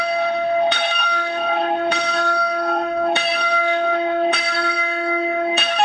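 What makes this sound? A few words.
church bell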